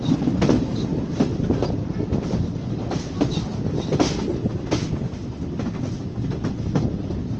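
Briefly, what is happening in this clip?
Wheels of a heritage passenger carriage running along the track: a steady low rumble with irregular sharp clacks over rail joints and points.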